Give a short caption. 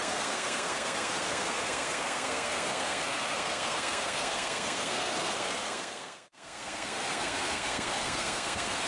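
Steady rushing noise of ocean surf and wind.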